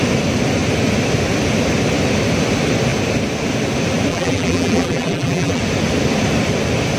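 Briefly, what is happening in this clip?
Steady, loud rush of a swollen, fast-flowing river in flood after heavy rain.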